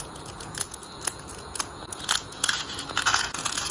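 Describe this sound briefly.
Foil wrapper of a Kinder Surprise chocolate egg crinkling and crackling as it is peeled off by hand.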